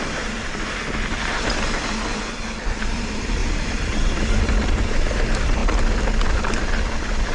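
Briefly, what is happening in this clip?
Mountain bike running fast down a loose gravel and dirt trail: tyres rolling over the stones with many sharp rattles and knocks from the bike over bumps, and wind rushing on the microphone as a steady low rumble.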